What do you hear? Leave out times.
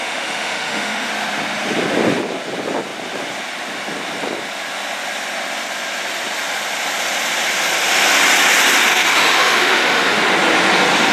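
A Class 153 diesel multiple unit moves off and passes close by, with the wheels and diesel engine loudest as it goes past.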